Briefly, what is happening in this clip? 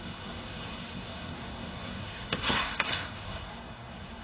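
Water bubbling steadily at a boil in a steel stockpot as raw chicken pieces are pushed off a plate into it with a spoon.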